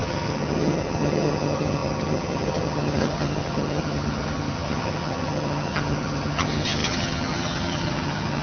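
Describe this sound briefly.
Diesel engines of a JCB 3DX backhoe loader and a Mahindra 275 DI tractor running steadily while soil is loaded into the tractor's trolley.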